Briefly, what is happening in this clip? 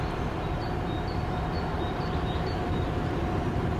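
M62 diesel locomotive's two-stroke V12 engine running under load as it hauls a freight train past, a steady heavy rumble with a high steady whine, growing louder as it approaches.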